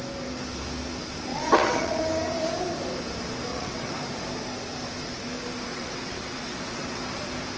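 A single sudden cry about one and a half seconds in, its pitch wavering for about a second before fading, over a steady low hum.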